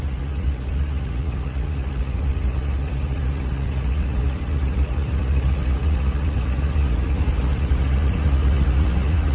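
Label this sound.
airplane engine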